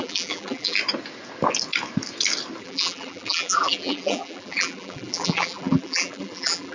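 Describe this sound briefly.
Close-miked chewing and lip-smacking of a mouthful of mutton curry and rice, with wet squelches as fingers mix rice into the curry: a steady run of short, irregular smacks and clicks.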